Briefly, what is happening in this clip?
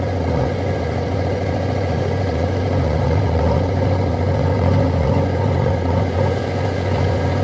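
Diesel engines of a JCB 3DX backhoe loader and a Swaraj tractor running steadily at idle.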